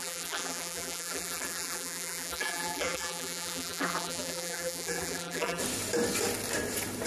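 Cubed chicken frying in hot oil with garlic paste, sizzling steadily, while a utensil stirs it with about ten irregular knocks and scrapes against the pan, a few with a short ring.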